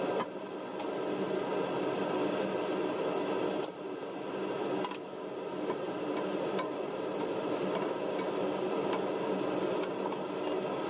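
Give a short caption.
Vegetables and egg sizzling in a nonstick frying pan while a wooden spatula stirs them, over a steady mechanical hum with a faint whine that runs throughout, dipping briefly a few times.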